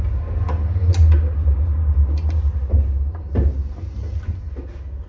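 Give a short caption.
Scissors snipping dry, browned leaves off a peace lily, heard as a few scattered sharp clicks with leaf rustling between them. A steady low hum runs underneath.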